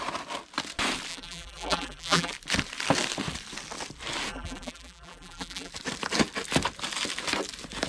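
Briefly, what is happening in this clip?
Packaging crinkling and rustling as a parcel is unwrapped by hand, with many small sharp clicks and knocks from handling.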